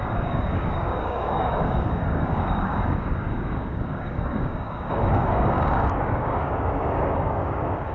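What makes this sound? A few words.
jet engine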